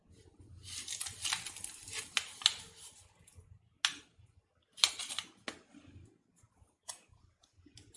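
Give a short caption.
Foil candy sachet (Geef Magic Pops) crinkling as it is handled and turned over in the fingers.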